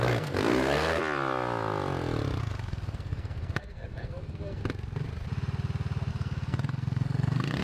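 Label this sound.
motorcycle engine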